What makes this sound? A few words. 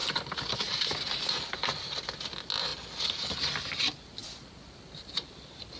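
paper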